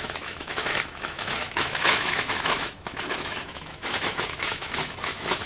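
Metallised plastic snack packet crinkling as it is handled and cut open with scissors: an irregular run of crackles.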